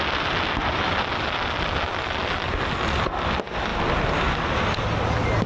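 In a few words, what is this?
fireworks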